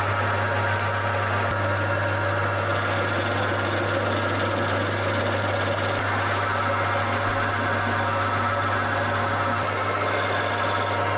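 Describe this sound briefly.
Metal clicks, clinks and knocks of tooling being handled at the spindle and chuck of a Halifax 524 lathe.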